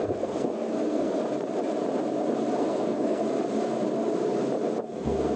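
Fishing boat's engine running steadily while the boat is under way, with wind buffeting the microphone in low gusts that come and go. The noise dips briefly about five seconds in.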